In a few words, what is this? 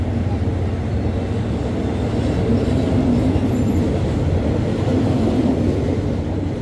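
train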